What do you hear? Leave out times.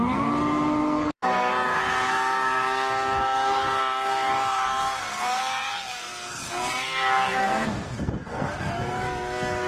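Snowmobile engines running and revving, their pitch rising and falling as the sleds ride and pass.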